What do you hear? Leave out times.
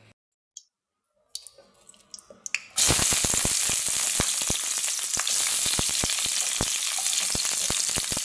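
Sliced onions sizzling and crackling in hot oil in a frying pan.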